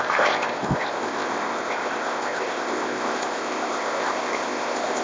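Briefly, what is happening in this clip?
Shallow seawater washing over sand and rocks at the shoreline.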